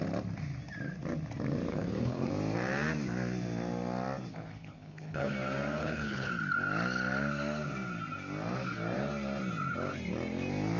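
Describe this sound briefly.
Stunt motorcycle's engine revving up and down over and over during stoppies and wheelies.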